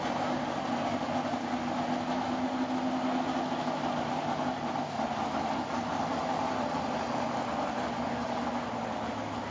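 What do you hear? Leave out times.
A Ford pickup pull truck's engine running steadily at low speed as the truck creeps across the dirt track.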